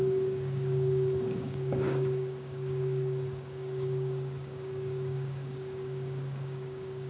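Large bowl-shaped meditation bell ringing on after being struck: a low steady hum with a higher overtone, slowly fading and pulsing in waves about once a second. A brief soft rustle comes about one and a half seconds in.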